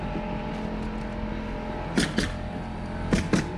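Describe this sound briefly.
Pneumatic roofing nailer firing as asphalt shingles are nailed down.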